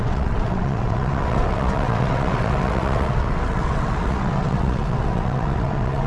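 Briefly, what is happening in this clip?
Hummer H1 driving at freeway speed with the top down: a steady low engine drone under heavy, continuous wind and tyre noise.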